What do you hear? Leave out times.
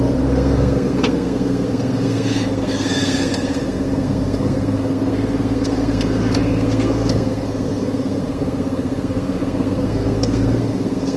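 A vehicle engine runs steadily in slow stop-and-go motorway traffic.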